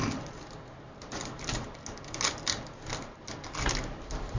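Foil trading-card pack wrapper crinkling faintly under fingers that pick and pull at a seal that won't tear open, a scatter of small crackles and ticks.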